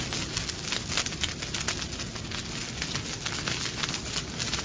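Chicken kebabs on skewers sizzling over a charcoal grill, a dense, steady crackle of many small pops.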